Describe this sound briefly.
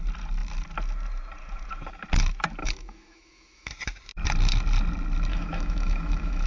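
Wind rumble and road noise picked up by a bike-mounted action camera while a road bicycle rides along.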